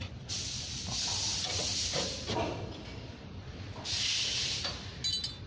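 Hissy rubbing and scraping as a dust guard strip is worked into place by hand beside a band saw blade, in two stretches, with a few light clicks near the end.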